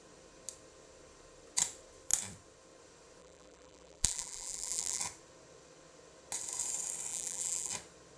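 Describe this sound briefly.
Several sharp clicks and knocks.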